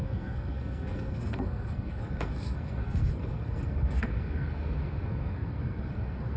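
Steady low rumble of distant city traffic, with a few faint sharp clicks.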